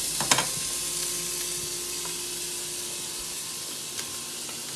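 Grass-fed beef bone sizzling as it browns in beef tallow in an Instant Pot's inner pot on sauté, a steady hiss growing slowly fainter, with a light click about half a second in.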